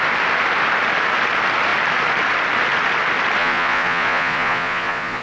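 Large crowd applauding, a steady dense clapping that dies away near the end.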